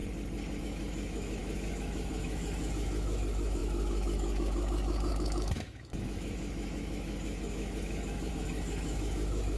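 Supercharged 6.2-litre HEMI V8 of a Dodge Challenger Hellcat Redeye idling steadily through its exhaust, with a deep, even rumble. The sound drops out briefly about five and a half seconds in, then carries on.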